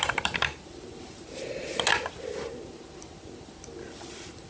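Plastic LEGO bricks clicking as they are handled and pressed together: a quick run of small clicks just after the start and another short pair about two seconds in, faint in between.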